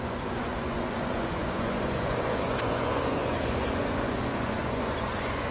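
A motor vehicle engine running steadily under a constant rushing outdoor noise, with one sharp click about two and a half seconds in.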